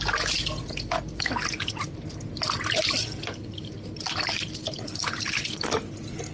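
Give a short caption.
Water splashing and dripping in irregular bursts as a soapy baby monkey is washed and rinsed by hand over a basin.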